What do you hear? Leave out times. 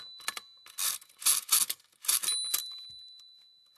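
Walther WSR 160 pinwheel mechanical calculator being worked by hand.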